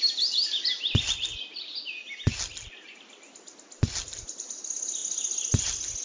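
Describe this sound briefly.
Birds chirping throughout.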